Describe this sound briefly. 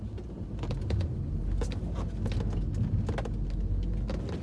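BMW E46 driving slowly, heard from inside the cabin: a low engine and road rumble with frequent sharp knocks and clunks throughout.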